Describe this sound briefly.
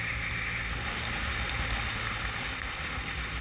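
Motorcycle riding at road speed: a steady engine drone under wind rushing over the camera microphone.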